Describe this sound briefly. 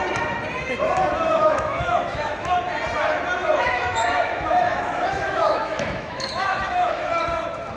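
A basketball bouncing on the hardwood gym floor during play, with many short knocks, under the voices of players and spectators, echoing in the large gym.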